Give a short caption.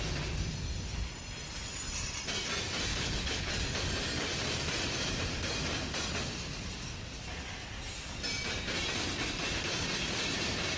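Covered hopper cars of a freight train rolling slowly past, their wheels clacking over a railroad diamond crossing.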